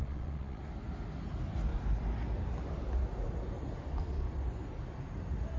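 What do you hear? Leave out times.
Steady low rumble of road traffic, an even noisy roar without distinct events.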